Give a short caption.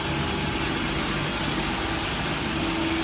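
Pulp-moulding shoe-tree forming machine running with a steady loud mechanical hum.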